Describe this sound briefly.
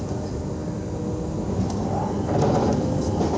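SNCF Z 20500-series (Z2N) double-deck electric multiple unit Z 20897 running, with a steady electric traction hum whose tones slowly shift in pitch and wheels clicking and knocking over the rails.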